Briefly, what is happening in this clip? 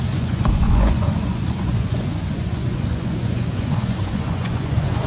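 Steady outdoor background noise with a low rumble.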